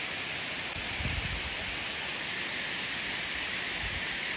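Steady rush of shallow stream water flowing over rock ledges below a dam, with two brief low rumbles, about a second in and again near the end.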